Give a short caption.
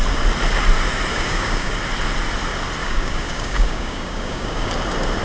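Surf washing up the beach, with wind buffeting the microphone in a steady low rumble.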